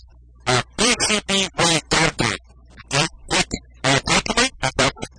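A voice in short, rapid syllables over a low steady hum, not picked up as clear words.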